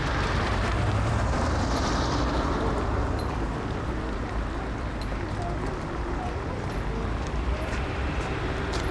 Berlin: Vermessungspunkt Friedelstraße / Maybachufer - Klangvermessung Kreuzkölln ::: 28.01.2013 ::: 16:54
Berlin, Germany, 28 January 2013